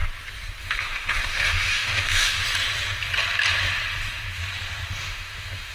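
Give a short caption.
Ice hockey skates scraping and carving on the ice in repeated bursts, with sharp knocks of sticks and puck scattered throughout, over a steady low rumble.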